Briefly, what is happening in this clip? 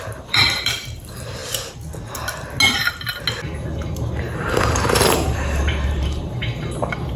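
Eating instant noodles in broth: a metal fork and spoon clink and scrape against a ceramic plate now and then, between slurping and chewing sounds.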